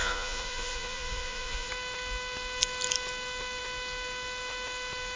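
Steady electrical hum with a thin high tone over it, and a few faint clicks about two and a half seconds in.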